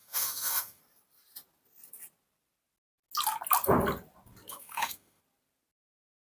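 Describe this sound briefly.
A washcloth being dipped into a plastic basin of water and wrung out, water splashing and dripping back into the basin. It comes in three bursts.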